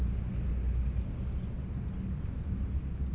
蘭陽大橋, Yilan County - Trains traveling through
Traffic Sound, Trains traveling through
Sony PCM D50+ Soundman OKM II
Wujie Township, 五結堤防道路, July 2014